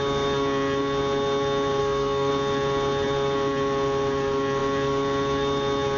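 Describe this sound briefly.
Electric motor and propeller of an FPV aircraft, heard through its onboard camera: a steady whining drone that holds one pitch.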